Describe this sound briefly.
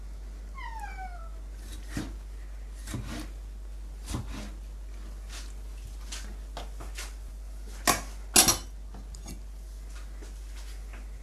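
Nakiri kitchen knife cutting tomatoes on a plastic cutting board: irregular light knocks of the blade meeting the board.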